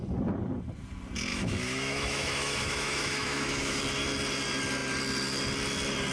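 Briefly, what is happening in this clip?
StrikeMaster gas-powered ice auger, a small two-stroke engine, drilling through lake ice.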